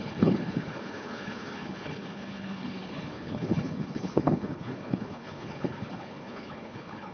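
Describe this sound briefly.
Virgin East Coast InterCity 225 Mark 4 coaches rolling past close by: a steady rumble of wheels on rail with faint high tones. A few sharp clicks and knocks come from the wheels on the track.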